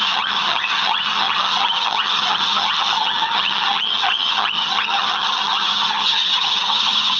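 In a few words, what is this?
animal chorus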